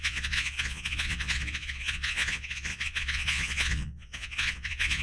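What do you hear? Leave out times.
Typing on a QK80 mechanical keyboard with factory-lubed Yalasuo linear switches, a polycarbonate plate, plate foam and PBT keycaps: a fast, dense run of keystrokes.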